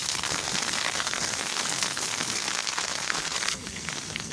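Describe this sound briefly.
Steady rain falling on wet, muddy ground: a dense, even hiss.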